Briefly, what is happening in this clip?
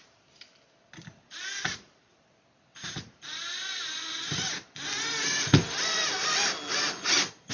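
Power drill run in four short bursts in quick succession, each winding up and down in pitch.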